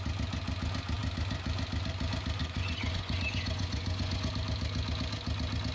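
Motorcycle engine idling with an even, rapid putter.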